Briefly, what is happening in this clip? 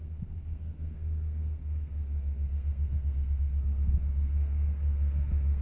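Loaded Hino dump truck's diesel engine running as the truck drives up and passes close by.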